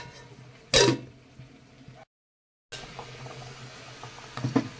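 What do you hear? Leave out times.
Long metal ladle stirring and scraping through simmering rice-and-lentil khichuri in a metal pot, with irregular clinks against the pot's side.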